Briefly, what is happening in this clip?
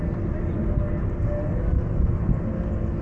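Low, steady wind rumble on the microphone.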